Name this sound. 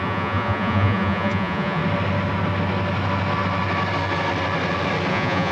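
freight train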